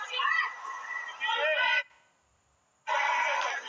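Voices speaking or calling out, cut off about two seconds in by roughly a second of near silence, then starting again loudly.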